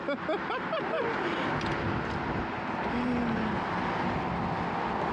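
Steady road traffic noise from cars passing on the bridge roadway. In the first second a quick run of short, pitched voice-like sounds.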